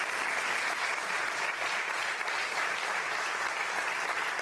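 Audience applause: many people clapping at a steady level.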